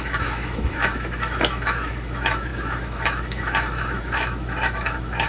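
A glass marble rolling around the plastic funnel bowl of a toy marble run, clicking lightly against the plastic about three times a second.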